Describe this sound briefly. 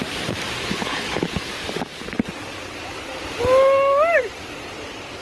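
Waterfall water rushing and splashing close over the camera, with scattered sharp spatters.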